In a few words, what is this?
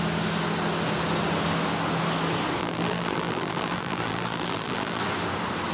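traffic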